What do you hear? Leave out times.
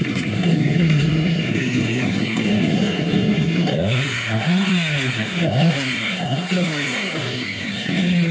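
Two-stroke chainsaw running hard as it cuts into coconut palm trunks, its engine note steady for long stretches.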